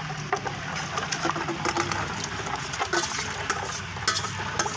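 Syrup-soaked sago pearls being scraped from a steel bowl with a spoon and dropped into a large steel pot of milk, then stirred: wet splashing with frequent clinks of steel on steel, over a steady low hum.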